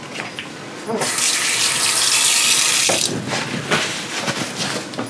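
Kitchen tap running for about two seconds, turned on a little over half a second in and shut off abruptly, with a few light knocks and clinks around it.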